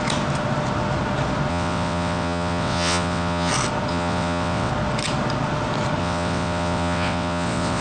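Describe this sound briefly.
A whittling knife cuts shavings from a small wooden carving, making short, sharp snicking cuts at irregular intervals.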